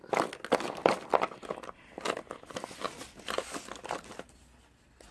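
Irregular scratching and crinkling of a sheet of paper as a child writes on it with a drawing tool and the sheet is shifted about, with a short lull near the end.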